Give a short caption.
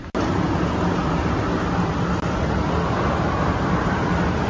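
Shopping cart rolling over a concrete store floor: a steady rolling rumble with a low hum underneath.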